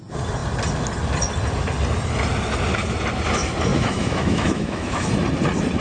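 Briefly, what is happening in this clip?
Steam locomotive running along the track.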